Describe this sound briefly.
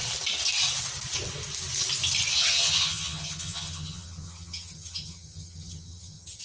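Egg frying in hot oil in a wok, sizzling and crackling strongly.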